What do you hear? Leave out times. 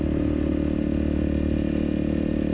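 Single-cylinder 250cc dual-sport motorcycle riding along a dirt road, heard on board: the engine pulls steadily.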